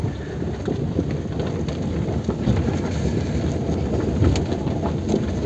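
Car driving on a rough gravel and dirt track, heard from inside the cabin: a steady low rumble of engine and tyres on stones, with a few faint clicks and rattles.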